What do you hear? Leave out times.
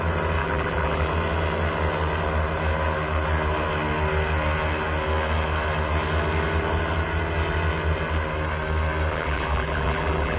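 Large X1400 industrial multirotor drone hovering, its propellers giving a steady, even drone with a strong low hum and layered tones.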